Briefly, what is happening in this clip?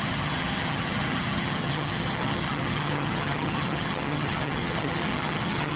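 Hitachi ZX690LCH-6 excavator's diesel engine running steadily under load as the machine digs and lifts earth with its bucket, its pitch shifting a little now and then.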